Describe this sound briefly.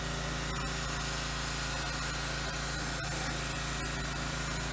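A motor or machine running steadily: a constant hum with a hiss over it and faint clicks now and then.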